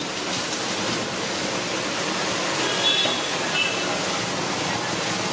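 Hot oil sizzling steadily in a large wok as masala vadas deep-fry.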